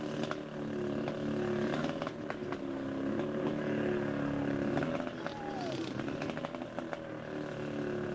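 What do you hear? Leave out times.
Firefighting pump engine running steadily at high revs, pumping water through the hose lines to fill the targets in a fire brigade combat drill.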